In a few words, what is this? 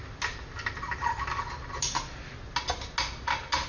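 screwdriver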